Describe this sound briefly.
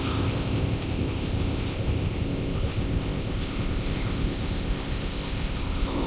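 Automatic twin-spindle wood-turning lathe running, its cutters shaving two spinning wooden blanks into rounded knob shapes: a steady, loud machine-and-cutting noise with a high hiss and a few faint steady tones.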